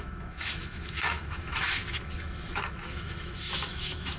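A paper menu leaflet being unfolded and handled on a train's tray table: several short paper rustles and one sharp tap about a second in. The steady low rumble of the moving train runs underneath, heard inside the passenger cabin.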